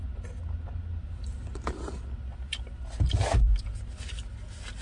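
Steady low rumble of a car's cabin with the engine running, with small clicks and rustles of handling food and a heavy thump about three seconds in.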